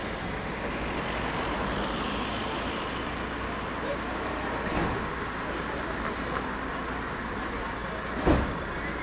Berlin: Vermessungspunkt Maybachufer / Bürknerstraße - Klangvermessung Kreuzkölln ::: 07.07.2012 ::: 01:07